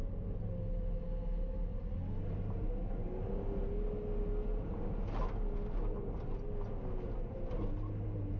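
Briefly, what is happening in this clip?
Wheeled TeleSkid skid steer's diesel engine running inside the enclosed cab, its pitch rising and falling as the machine drives and pushes snow.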